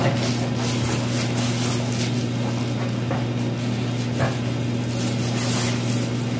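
A knife cutting into the crust of a bread roll on a wooden cutting board, making light, irregular scratchy crackles with a couple of sharper ticks, over a steady low hum.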